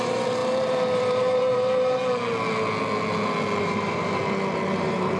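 Two-stroke racing outboard engines running at high revs: a loud, steady, high engine whine that drops a little in pitch about two seconds in.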